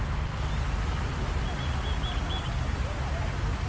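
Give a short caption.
Steady low outdoor rumble with a faint hiss, and a few faint, brief bird chirps.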